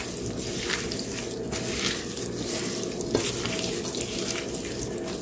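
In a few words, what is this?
hand mixing food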